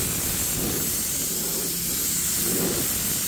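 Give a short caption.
Compressed-air paint spray gun hissing steadily as it sprays primer, over a steady low hum.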